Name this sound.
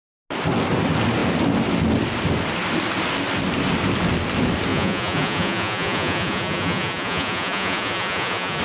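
thunderstorm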